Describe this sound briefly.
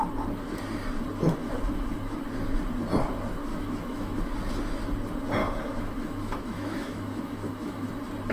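A man breathing hard while pedalling an exercise bike.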